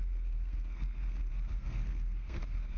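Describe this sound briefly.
Motorcycle cruising at a steady road speed: the engine and the rush of riding wind blend into one steady, deep rumble.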